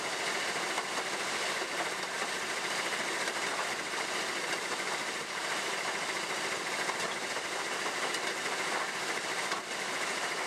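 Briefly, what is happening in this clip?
Narrow-gauge diesel locomotive running steadily down the line, its engine and the wheels on the rails heard from the open deck.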